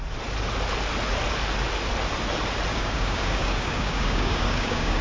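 Water of a small river flowing and rippling past bankside reeds: a steady, even rushing hiss that sets in suddenly at the start.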